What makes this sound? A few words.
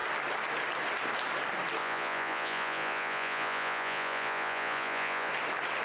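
audience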